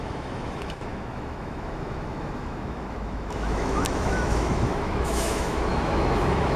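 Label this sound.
bus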